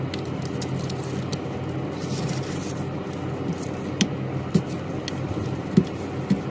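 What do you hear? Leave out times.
Scattered light clicks and taps of a precision screwdriver, tweezers and phone parts being handled and set down during an iPhone screen replacement.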